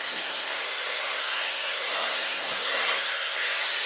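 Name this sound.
steam locomotive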